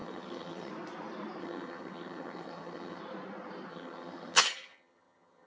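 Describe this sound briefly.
A .22 Gamo Magnum Gen 2 break-barrel air rifle firing a single H&N 21-grain slug.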